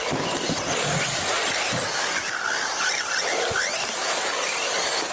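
Radio-controlled racing cars running around the track, their motors whining and sliding up and down in pitch over a steady rushing noise.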